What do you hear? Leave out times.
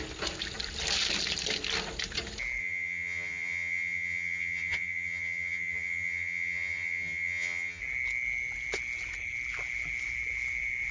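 Live climbing perch poured from a bucket into a metal pot, splashing and flapping in shallow water in three noisy bursts.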